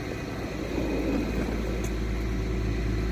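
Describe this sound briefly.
City street traffic: motor vehicles running and passing.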